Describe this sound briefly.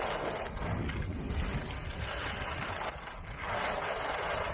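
Skis hissing and scraping over packed snow during a downhill run, swelling several times with the turns, over a steady rumble of wind on the microphone.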